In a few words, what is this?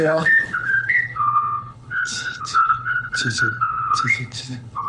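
whistling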